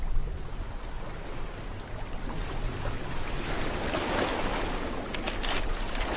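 Wind buffeting the microphone over surf at the shore; a rush of breaking water swells up about three seconds in, with a few sharp clicks near the end.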